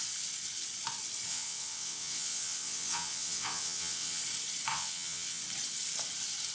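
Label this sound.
frying butter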